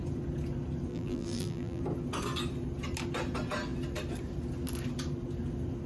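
British Shorthair kitten purring steadily, a low continuous rumble, with a few light sharp clicks and taps between about one and a half and five seconds in.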